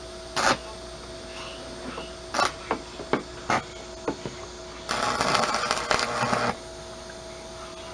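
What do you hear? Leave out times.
Electric arc welding of steel rebar: a few short sharp snaps.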